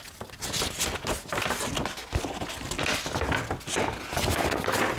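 A folded paper poster being unfolded by hand, rustling and crinkling irregularly with sharp crackles as its creases open.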